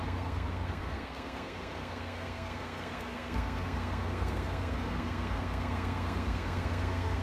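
Amtrak GE P42DC diesel-electric locomotive idling at the platform, a steady low engine drone that grows louder about three and a half seconds in.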